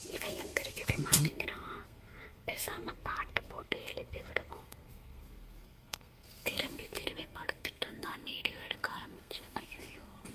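Whispering close to the microphone, broken up by a few sharp clicks, after a brief voiced sound at the very start.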